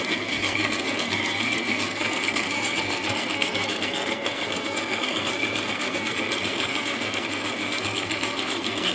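Betar SGV-15 water meter whirring steadily with a high whine as water rushes through it to fill a water heater, its impeller spinning fast. The owner expects this new meter to fail soon because of the noise.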